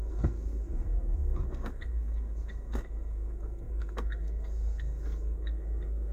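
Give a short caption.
Car cabin with the engine and road rumble low and steady.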